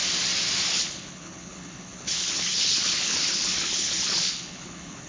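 Compressed-air paint spray gun hissing in two long bursts as black paint is sprayed on: the first stops about a second in, the second runs from a little past two seconds to about four and a half seconds.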